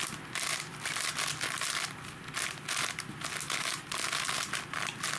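7x7 Rubik's cube being twisted by hand: irregular runs of quick plastic clacks as the layers turn through an edge-parity algorithm.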